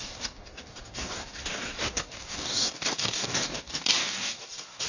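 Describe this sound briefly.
Handling noise of a camera being picked up and carried against a canvas jacket.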